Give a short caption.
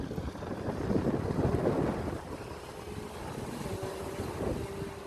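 Kyosho Inferno Neo 3.0 VE electric RC buggy on a full-speed run, its Surpass Hobby 4076 2000kv brushless motor on 6S whining, with tyre and wind noise.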